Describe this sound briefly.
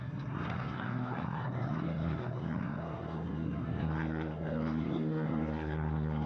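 Cessna 172G's six-cylinder Continental O-300 engine and propeller at take-off power as the aircraft lifts off and climbs out.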